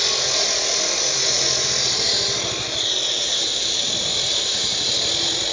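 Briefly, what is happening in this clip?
Electric walk-behind concrete cutter, a 10 hp three-phase motor driving a 14-inch blade, sawing a wet concrete slab: a steady, loud, high grinding whine of blade on concrete.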